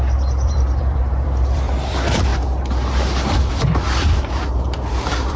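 Handling noise from a handheld camera: a steady low rumble with a few soft knocks and rubs.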